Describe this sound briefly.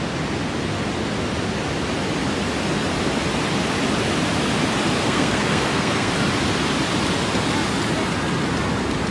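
Steady rushing of river water pouring over a weir.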